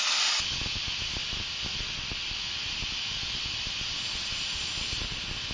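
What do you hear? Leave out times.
Angle grinder with a cutting disc running at full speed with a steady high whine.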